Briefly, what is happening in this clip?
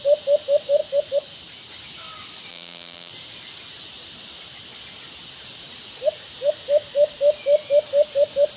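Alimokon dove calling.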